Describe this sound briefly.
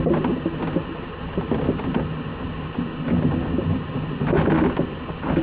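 Irregular knocks, taps and rustling of someone moving about and handling gear on a wooden raft deck.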